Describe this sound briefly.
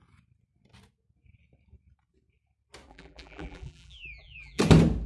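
Hotel room doors being opened.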